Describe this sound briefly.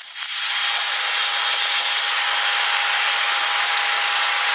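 Jet airliner engine noise on the runway, sped up fourfold, so it sounds as a high, even rushing hiss with a steady whine.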